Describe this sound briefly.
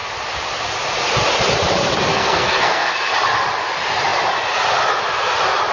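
An electric-hauled freight train of empty flat wagons passing at speed: a steady rolling rumble with the wheels clattering rhythmically over the rail joints.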